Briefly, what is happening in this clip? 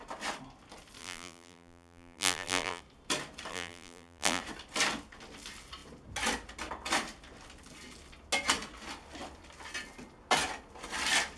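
A metal shovel digging into and scraping through a heap of crushed rock and gravel, with irregular clinks and knocks as the blade strikes stones.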